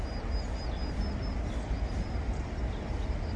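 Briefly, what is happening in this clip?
Steady low rumble and hiss of outdoor background noise.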